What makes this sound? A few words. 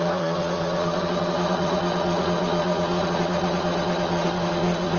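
tricopter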